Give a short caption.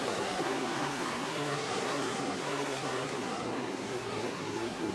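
A pack of IMCA Northern Sportmod dirt-track race cars running at racing speed, their V8 engines blending into one steady sound.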